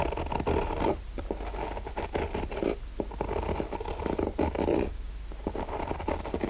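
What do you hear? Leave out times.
Fingernails slowly scratching the textured fabric surface of a sunglasses case, in repeated rough strokes with short pauses between them.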